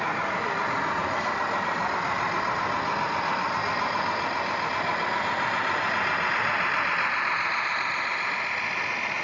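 Diesel truck engine sound from a radio-controlled scale model of a heavy-haul tractor unit, played by its on-board sound module. It runs steadily as the truck drives under load with a long multi-axle trailer.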